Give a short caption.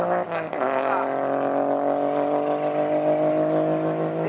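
A racing kei car's small 660 cc engine running hard at speed.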